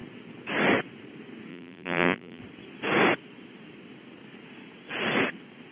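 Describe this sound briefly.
Barn owl owlets hissing.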